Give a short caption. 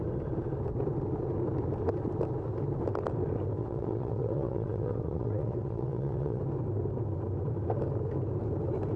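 Steady wind rush on the microphone and tyre noise from a road bike rolling down a paved road.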